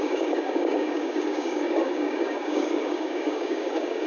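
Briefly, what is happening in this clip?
A passenger train running through a station, heard from on board: a steady rumble of wheels on rails.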